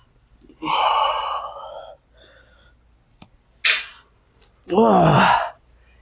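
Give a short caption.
A man breathing out hard in short puffs while straining through a cable pulldown rep.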